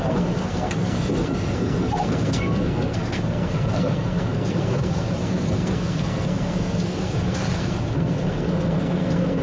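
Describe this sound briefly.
KiHa 85 series diesel railcar heard from inside the front car: a steady low engine drone over wheel and rail rumble as the train runs slowly into the terminal platform on arrival.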